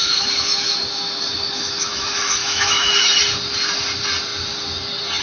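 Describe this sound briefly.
Shop vacuum running with a steady motor tone, its straw-tipped hose sucking drill shavings out of a freshly drilled hole in the cylinder head. The rush of air and debris rises and falls as the nozzle is moved around the hole.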